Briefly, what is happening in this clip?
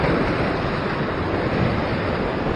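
Ocean surf surging and foaming over a rock ledge: a steady rushing wash of water.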